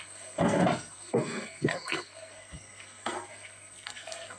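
Ladle stirring tom yam soup in a metal pot: liquid sloshing and the ladle scraping and knocking against the pot in several short bursts.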